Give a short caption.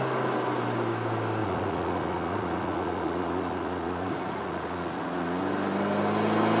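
2013 Hyundai Veloster Turbo's turbocharged four-cylinder through a custom Magnaflow 12886 exhaust, heard through the open driver's window.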